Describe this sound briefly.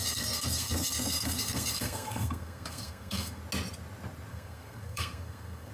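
A utensil stirring a pot of thickening semolina milk pudding, scraping and clicking against the pot.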